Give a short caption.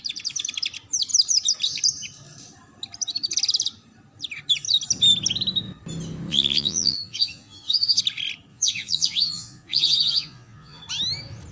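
Domestic canary singing in the fast, rippling 'ngeriwik' chatter.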